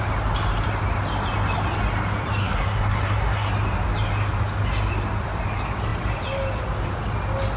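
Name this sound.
bird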